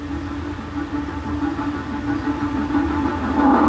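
A movie's opening soundtrack playing through computer speakers: a sustained low tone with overtones that fades in and grows steadily louder.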